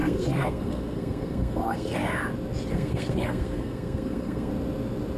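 A person whispering softly, in a few short, faint phrases.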